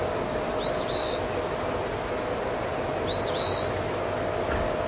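A bird calling twice, about two and a half seconds apart, each call a quick high rising-and-falling note run straight into a short buzzy one. Under it, faint steady outdoor background noise with a low steady hum.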